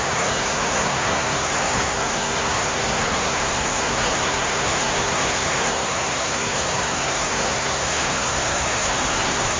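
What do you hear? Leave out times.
Waterfall and the rocky stream below it rushing steadily: an even, unbroken noise of falling and tumbling water.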